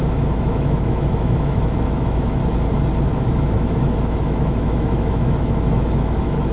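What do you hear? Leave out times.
MAN Lions City Euro 6 city bus's diesel engine idling steadily while the bus stands, heard from inside the passenger cabin.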